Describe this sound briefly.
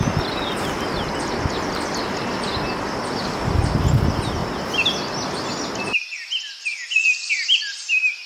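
Outdoor ambience of many small birds chirping over a steady high insect buzz.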